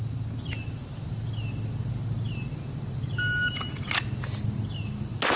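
A shot timer's start beep about three and a half seconds in, then about two seconds later a single sharp shot from a Glock 44 .22 LR pistol drawn from the holster, with the steel target ringing after it. A faint short chirp repeats about once a second.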